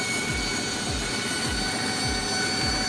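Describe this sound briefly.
Bandsaw cutting into a softwood block: a steady whine over the rasp of the blade.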